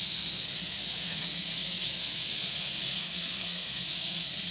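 Steam engine hissing steadily with escaping steam, over a low steady hum, without beats or pauses.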